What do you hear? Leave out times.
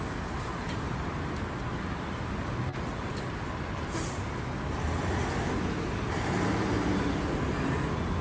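Steady city road traffic: a continuous wash of passing cars on a busy multi-lane road.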